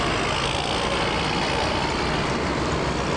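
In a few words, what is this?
tractor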